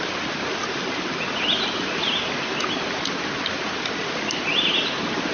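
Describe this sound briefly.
Shallow stream running over stones, a steady rushing.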